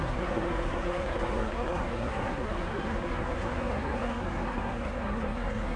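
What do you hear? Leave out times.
Scania N230UD double-decker bus's five-cylinder diesel engine and drivetrain running under way, heard from inside the passenger saloon over road noise.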